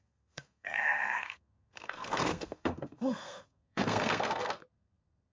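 A flat-pack wooden cabinet breaking apart, its panels cracking and clattering down in several separate crashes, with a man's grunts and groans between them.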